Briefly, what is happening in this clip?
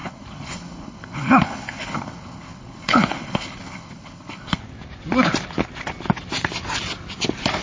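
Rushball rally.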